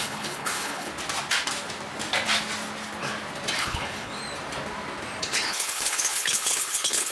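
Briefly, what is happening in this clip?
Scattered metal clinks and knocks as an electric motor is handled and fitted onto a welded steel frame.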